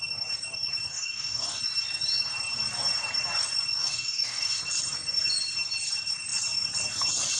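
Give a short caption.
Steady high-pitched drone of insects, several thin unbroken tones, over soft scattered crackling.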